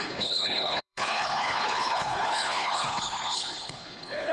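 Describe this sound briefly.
A basketball game in an echoing gym: the ball bouncing on the hardwood floor amid players' indistinct voices.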